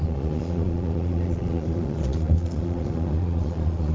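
Steady low rumble of a bus's engine and tyres heard from inside the cabin while it drives along a motorway.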